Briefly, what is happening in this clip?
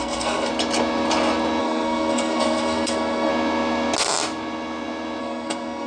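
Parkside PMSG200A1 inverter welder tack-welding 0.4 mm sheet steel with the gas-shielded MAG process.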